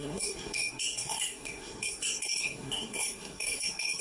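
A metal utensil stirring in a glass mixing bowl, clinking against the glass in a quick, irregular run of clinks.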